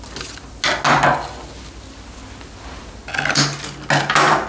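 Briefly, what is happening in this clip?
Pine boards of a flat-pack wooden crate knocking and clattering as they are handled and fitted together.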